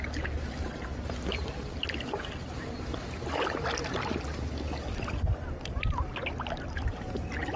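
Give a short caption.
Water splashing and dripping around an Intex Explorer K2 inflatable kayak while it is paddled.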